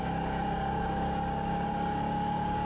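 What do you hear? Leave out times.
Formula Vee race car's air-cooled Volkswagen flat-four engine running hard at high revs, its pitch climbing slowly.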